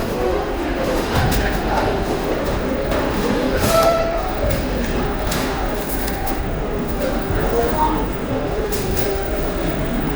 cologne, butzweilerhof, restaurant of a swedish furniture manufactor
not visible on the map yet - new branch house of a swedish furniiture company - here atmo in the restaurant
soundmap nrw: social ambiences/ listen to the people in & outdoor topographic field recordings
4 July 2009